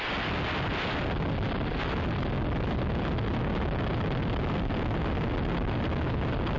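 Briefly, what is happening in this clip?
Bixler 2 model plane's electric pusher motor and propeller running in flight, with wind rushing over the onboard microphone; a loud, steady, distorted noise.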